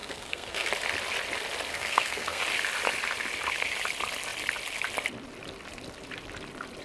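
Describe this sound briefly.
Fish frying in a pan of hot oil.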